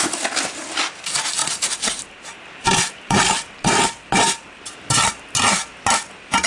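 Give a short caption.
Trowel working wet concrete in a wooden lintel form to drive out trapped air.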